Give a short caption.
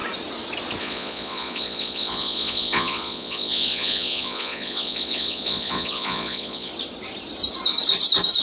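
Birds chirping and trilling in repeated bursts of rapid, high twittering over steady outdoor background noise, with a few faint knocks and taps.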